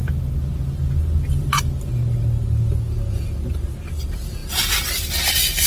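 Paper napkin rustling as it is wiped across the mouth for about a second and a half near the end, over a low steady hum, with one faint click a couple of seconds in.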